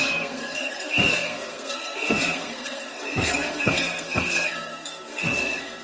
Soundscapes > Other
surva dancing woman talking
Stereo field recording from the famous Surva folk festival in Pernik, Bulgaria. Captures the rhythmic sounds of Survakari (masked dancers) performing a traditional Bulgarian horo dance. The recording features jingling bells, footsteps, crowd ambience, and the deep, resonant beat of the tupan (a large traditional bass drum). A vibrant and energetic example of Bulgaria’s intangible cultural heritage. A woman talking in the end.
traditional, pernik, tupans, bulgarian, dance, bells, folk, horo